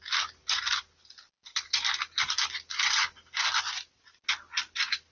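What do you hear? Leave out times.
Layers of a fully 3D-printed PLA Rubik's cube being twisted by hand.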